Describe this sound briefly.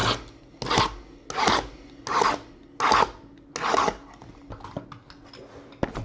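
Shrink-wrapped trading card boxes being opened.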